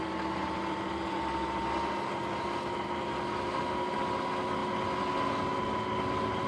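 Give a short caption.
Sur-Ron X electric dirt bike's motor and drivetrain whining under way, over tyre and road noise.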